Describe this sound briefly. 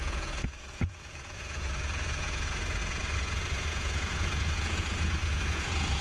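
Go-kart engine running hard at racing speed, heard through an onboard camera with heavy wind rumble on the microphone. The sound dips briefly a few times.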